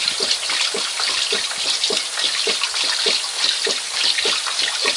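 Water poured from a pitcher over gravel in a small wooden sluice box, running off and splashing into a plastic tub below, with a quick, irregular patter of splashes over a steady rush. It is the sound of a till sample being washed through the sluice.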